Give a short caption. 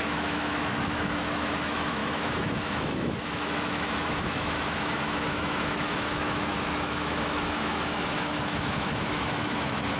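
Case backhoe loader's diesel engine running at a steady speed.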